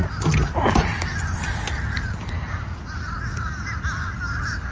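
Two sharp knocks in the first second from handling the freshly cemented PVC pipe at the well pump's inlet, the second the loudest, then birds calling steadily in the background with a quick run of short repeated notes.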